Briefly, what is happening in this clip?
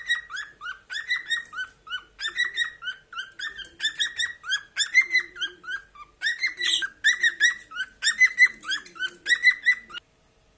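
Cockatiel chirping.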